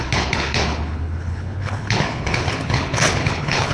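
Paintball markers firing: a string of sharp pops, several a second. They pause briefly about a second in and pick up again around two seconds in.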